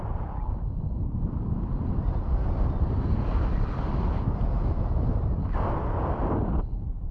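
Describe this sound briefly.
Wind buffeting the microphone of a camera on a paraglider pilot in flight: a loud, steady rushing.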